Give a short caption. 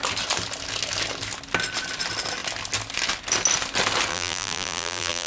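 Clear plastic packaging crinkling and rustling as it is handled and emptied, with small clicks and taps as plastic parts are set down on a cutting mat.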